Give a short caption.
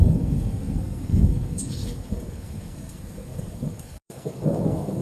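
Rolling thunder from a strong thunderstorm.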